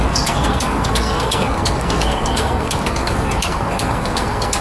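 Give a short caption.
Bicycle freewheel ticking rapidly and steadily while the rider coasts, over a low rumble of wind and tyres.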